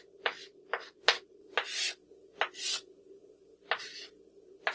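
Chalk writing on a blackboard: a series of sharp taps as the chalk strikes the board, with several longer scratchy strokes as lines and letters are drawn.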